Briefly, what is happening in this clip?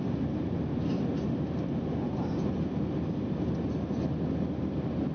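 Steady cabin noise of a jet airliner in flight: an even, low roar of engines and rushing air heard from inside the cabin by the wing.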